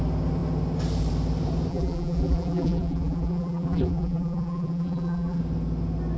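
Subway car's double sliding doors closing: a short hiss about a second in, then a soft knock and a firmer thud a little after three and a half seconds in as the door leaves meet. A steady hum from the standing train runs underneath.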